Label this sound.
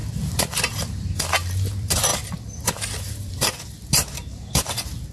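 spade digging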